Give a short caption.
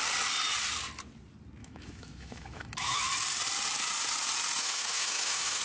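Mensela 8-inch cordless mini chainsaw running in bursts, its chain cutting through shrub stems and small branches.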